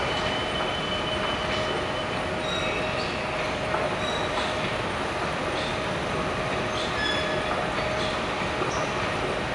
Rotterdam Centraal, Stationsplein, Rotterdam, Netherlands - Central Station during pandemic
Recorded on a Friday at 15hrs. Unusually quiet due to the pandemic.